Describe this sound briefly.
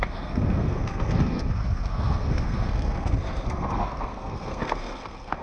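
Mountain bike descending a rough dirt trail at speed: tyres rolling over loose dirt and rocks with a low rumble, the bike rattling and knocking sharply over bumps, and wind buffeting the microphone.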